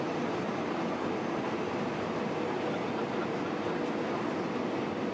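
Steady roar of an Airbus A320's IAE V2500 turbofan engines and rushing air, heard from inside the cabin beside the wing, as the jet flares low over the runway to land.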